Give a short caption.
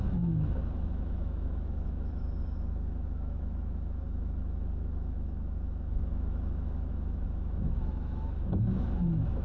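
Steady low hum of the parked vehicle's idling engine, heard inside the cab.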